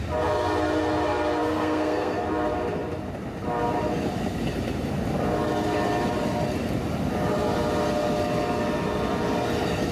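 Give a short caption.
A GE P42DC Genesis diesel locomotive's air horn sounding the grade-crossing signal, long, long, short, long, as an Amtrak Superliner passenger train passes at speed, with the rumble and clatter of wheels on rail.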